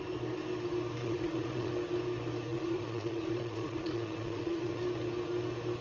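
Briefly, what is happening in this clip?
Electric tilt-head stand mixer running its paddle through soft butter. Its motor whine rises as the speed is turned up.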